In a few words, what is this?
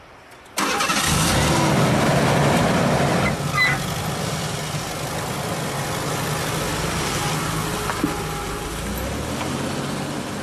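SUV engine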